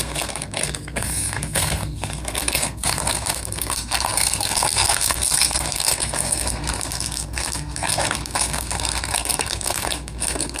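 Crinkly packaging of a ten-stick pack of Lemona vitamin C powder being torn open and rustled in the hands: a busy, irregular crackle of the wrapper, densest in the middle stretch.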